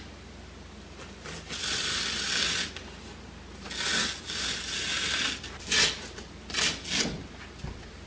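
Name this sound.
knife cutting foam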